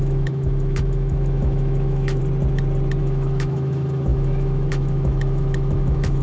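Steady, loud engine drone heard from inside the cabin of a small aircraft in flight, holding one unchanging pitch, with scattered light clicks.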